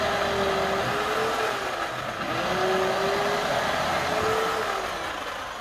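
Corded electric drill running at speed as its bit bores into a small wooden block, widening the hole with a half-inch bit. The motor tone dips and recovers several times as the bit bites.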